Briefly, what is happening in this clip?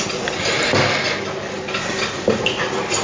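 A hand mixing flour into soft butter dough in a stainless steel bowl: faint squishing and rubbing, with three short sharp knocks against the bowl.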